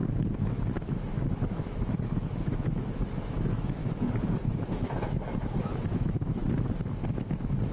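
Wind from the open window buffeting the camcorder microphone in the vestibule between cars of a moving NJ Transit commuter train, over the steady running rumble of the train.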